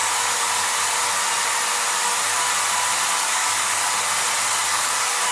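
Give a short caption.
Motors of a homemade motion-control camera gantry driving the camera along its axes.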